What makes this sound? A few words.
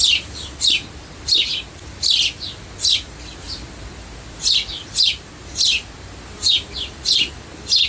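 sparrow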